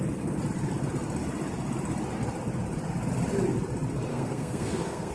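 Several go-kart engines idling together, a steady low drone, in an underground car park.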